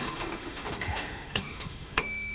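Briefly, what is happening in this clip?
Ratchet wrench clicking and metal tools clinking as the Ford 460 big-block is turned over by hand to set a valve for adjustment.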